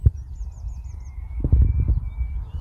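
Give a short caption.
Low rumbling with irregular thumps from wind buffeting the phone's microphone, with a few faint bird chirps.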